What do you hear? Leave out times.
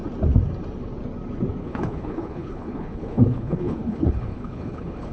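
Small waves lapping against the hull of a drifting fiberglass boat, with wind on the microphone and a few irregular low thumps.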